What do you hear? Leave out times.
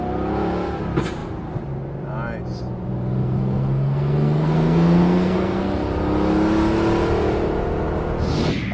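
Supercharged air-cooled flat-six of a 1995 Porsche 911 Carrera 2 (993), heard from inside the cabin while accelerating.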